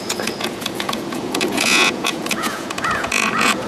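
Irregular clicks and rustles of wires and plastic connectors being pushed by hand down into a cavity at the top of a wooden post, with a few short squeaks about two and three seconds in.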